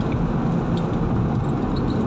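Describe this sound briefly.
Steady low road and engine noise inside the cabin of a moving car, with a couple of faint ticks.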